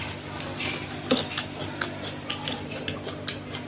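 Close-miked eating sounds: wet mouth clicks and chewing of instant noodles, with a metal fork stirring and lifting noodles from the plate. Irregular small clicks throughout, one stronger smack about one and a half seconds in.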